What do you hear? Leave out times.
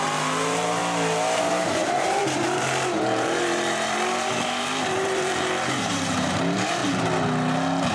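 Engine of a lifted Chevrolet mud truck on tractor tires, revved up and down over and over while the truck creeps along.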